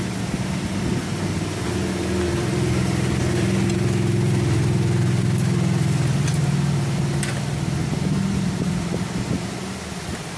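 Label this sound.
vehicle engine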